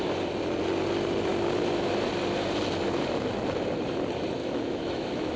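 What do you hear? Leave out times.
Dirt bike engine running steadily while riding a dirt trail, heard from on board, with small changes in pitch as the throttle varies.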